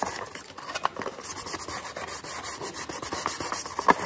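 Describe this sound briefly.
Hand-sanding the hull of a small remote-control boat with sandpaper.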